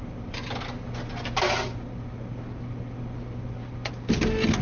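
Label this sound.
vending machine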